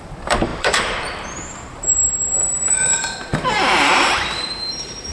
Tallinn, Vene
St. Peter and Paul Roman Catholic Church (Rooma Katoliku Kirik), bells, workers lay cobblestones, church door